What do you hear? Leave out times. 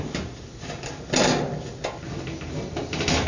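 Nut driver turning out the screws of a washer's sheet-metal rear access panel: faint clicks and scrapes of metal on metal.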